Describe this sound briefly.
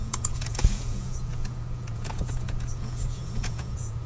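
Typing on a computer keyboard: irregular runs of key clicks over a steady low hum.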